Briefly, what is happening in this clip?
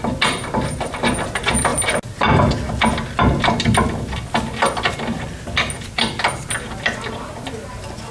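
Ratchet wrench clicking in irregular spurts, with metal clinks, as the M14 mounting bolts of a Brembo brake caliper are run into the steering knuckle.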